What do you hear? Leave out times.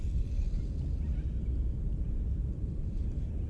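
A baby laughing.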